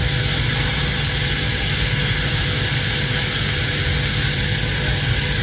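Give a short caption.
Sliced onions frying in coconut oil in a small pan, a steady sizzle and bubbling, as the onions turn golden brown.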